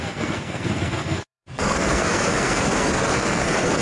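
Steady rushing roar of a muddy flash-flood torrent (kepala air) pouring down a hillside. It breaks off briefly about one and a half seconds in, then comes back louder and closer.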